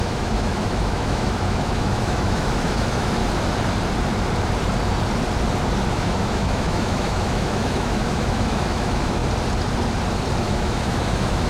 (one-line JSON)
{"title": "Uiam hydroelectric dam X Egrets, Grey Herons, Cormorants", "date": "2019-09-13 15:00:00", "description": "Egrets, Grey Herons and Cormorants gather at safe perches at the foot of Uiam hydroelectric dam...overlapping sounds of 1. the electricity distribution lines 2. water flow through the dam 3. bird calls and even the sound of their wing beats slapping the surface of the river as they take flight...", "latitude": "37.84", "longitude": "127.68", "altitude": "86", "timezone": "Asia/Seoul"}